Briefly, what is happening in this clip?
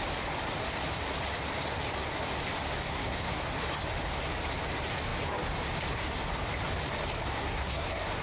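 Steady rain falling on garden trees and foliage, an even hiss with a few single louder drops now and then.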